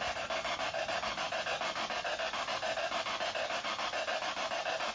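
A spirit box sweeping through radio stations: rapid, even chops of static from its small speaker, about five a second.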